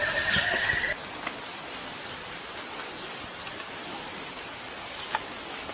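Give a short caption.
A steady, high-pitched insect chorus in tropical forest.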